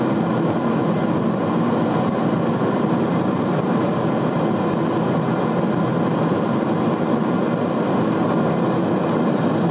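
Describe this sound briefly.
Steady cabin drone of a Boeing 777-200 in cruise, engine and airflow noise heard from a window seat beside the wing.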